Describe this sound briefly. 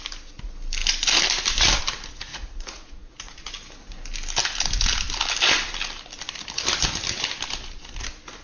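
Wrappers of Panini Contenders football card packs being torn open and crinkled by hand, in irregular bursts, as the cards are pulled out and handled.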